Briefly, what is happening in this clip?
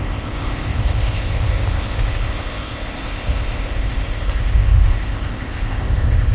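2014 Cadillac CTS4's 2.0-liter turbocharged four-cylinder idling steadily, heard from outside the car.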